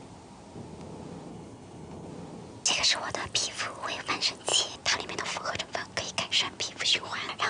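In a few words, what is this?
whispering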